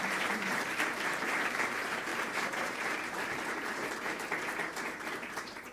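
Audience applauding at the close of a speech: dense clapping that fades away near the end.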